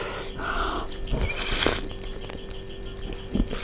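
A person chewing a mouthful of rice and dal with small mouth sounds, then scooping and lifting another handful by hand.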